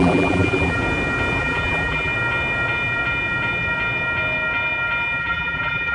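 Railroad grade-crossing warning bells ringing steadily with a quick repeating pulse. The low rumble of a passing Caltrain commuter train fades away in the first second.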